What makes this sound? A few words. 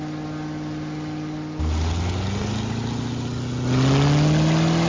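aircraft engine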